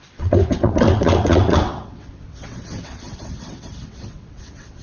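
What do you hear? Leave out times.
Cotton pad rubbing back and forth over a metal nail-stamping plate, wiping the polish off it, in a long run of faint scrubbing strokes.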